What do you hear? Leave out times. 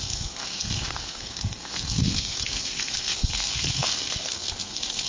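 Garden hose spraying water onto a horse's coat during a wash-down: a continuous hiss of spray with splashing.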